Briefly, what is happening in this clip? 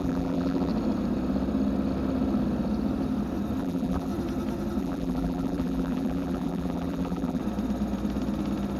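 FDM 3D printer running a print: its stepper motors whine with a pitch that rises and falls over and over as the nozzle traces the circular walls of a ring, over a steady mechanical hum.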